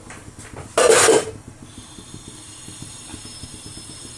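A short metal clatter of a kitchen utensil against a pot about half a second in, the loudest sound, over a faint rapid low ticking from an aluminium pot of spiced water and rice on the boil.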